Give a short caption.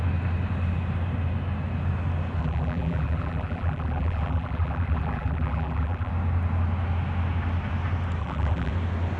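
Reading & Northern freight train's cars rolling past, a steady low rumble of wheels on the rails that eases off slightly as the last cars go by.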